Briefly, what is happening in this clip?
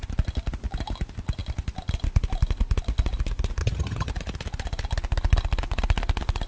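Layered ASMR finger tapping right up against the microphone.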